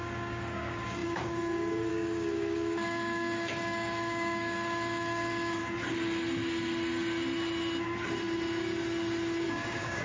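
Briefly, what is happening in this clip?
Machinery running with a steady, high-pitched hum.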